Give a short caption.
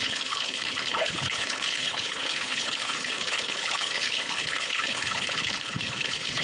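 Water spraying and splashing steadily onto dirt.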